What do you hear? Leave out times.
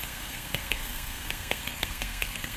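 Stylus tip tapping on a tablet's glass screen during handwriting.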